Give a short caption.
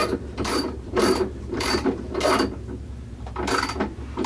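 Socket ratchet wrench clicking in quick repeated strokes as it is swung back and forth, tightening the bolt at the centre of a washing machine's agitator.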